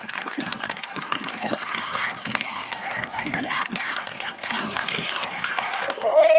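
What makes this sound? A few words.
cheering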